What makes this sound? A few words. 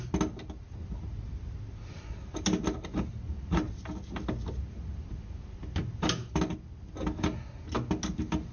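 wrench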